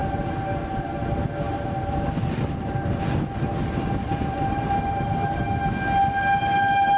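Outdoor tornado warning siren sounding a steady, unbroken tone that swells louder near the end, over a steady low rumble.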